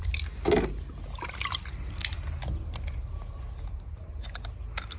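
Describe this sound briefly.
Water splashing and dripping in irregular bursts.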